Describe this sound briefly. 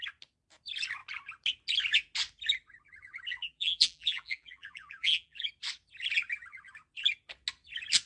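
Budgerigar warbling: a continuous chatter of chirps, squeaks and sharp clicks.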